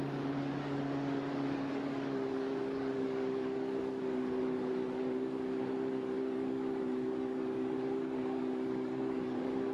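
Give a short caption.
Motorboat engine running at steady towing speed over the rush of wake water and wind. Its note shifts a couple of times.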